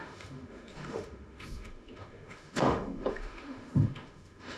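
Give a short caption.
People eating at a table: chewing and handling sounds, broken by a few short, louder knocks and rustles from food and plates.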